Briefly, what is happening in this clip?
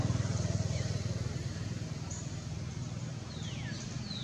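Steady low drone of an engine running.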